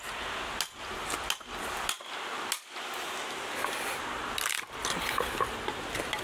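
A short-handled sledge hammer striking a chisel driven into an old wooden log, five sharp strikes about two-thirds of a second apart, followed about four and a half seconds in by the wood cracking and splintering and a few lighter knocks. The log is being split apart to free a spike driven into it.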